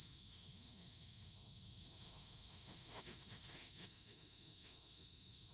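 Steady, high-pitched insect chorus droning without a break, with a few faint scattered clicks about halfway through and near the end.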